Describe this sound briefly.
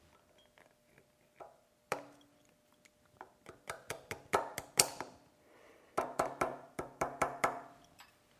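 A steel snap ring and snap-ring pliers clinking and clicking against the gearbox's bearing bore as the ring is worked into its groove. There are a few single clicks.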